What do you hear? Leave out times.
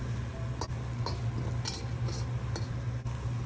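Food frying in a pan with a steady low sizzle, stirred with a utensil.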